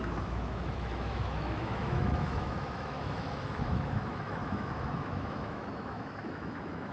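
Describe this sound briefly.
Boeing 737-800's CFM56 jet engines running on the ground: a steady jet rumble with wind on the microphone.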